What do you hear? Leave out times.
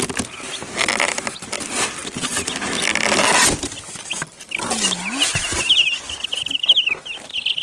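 A cardboard box being handled and its flaps opened, rustling.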